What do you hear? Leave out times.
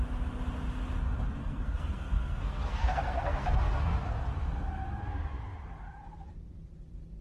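Car engine running with road rumble.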